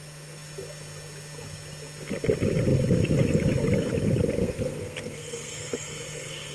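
Scuba diver's exhaled bubbles from the regulator: an irregular crackling rumble lasting about two and a half seconds, starting about two seconds in, followed by a faint hiss. A steady low hum runs underneath.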